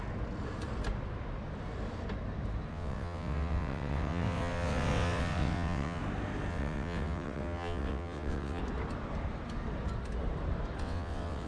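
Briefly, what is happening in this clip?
City street traffic heard from a moving bicycle: a steady wash of road noise and low rumble.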